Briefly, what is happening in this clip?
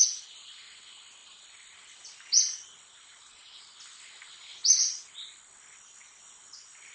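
Forest ambience.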